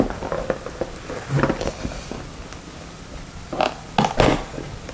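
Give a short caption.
Knife slicing through packing tape on a cardboard box, with scattered scrapes and sharp taps of the cardboard.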